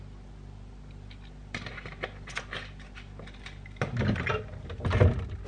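Light clinks and knocks of bottles in a fridge door as a drink bottle is put back, then louder bumping and rustling close to the microphone, over a steady low hum.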